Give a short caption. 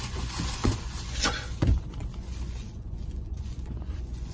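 Small clicks and scrapes of a plastic lip balm tube being handled and uncapped.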